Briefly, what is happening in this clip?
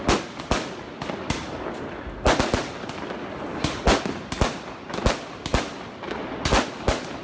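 A Royale 60 multi-shot firework cake firing a rapid volley of aerial shots.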